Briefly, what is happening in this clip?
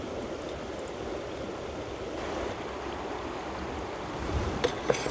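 Steady rushing of a river.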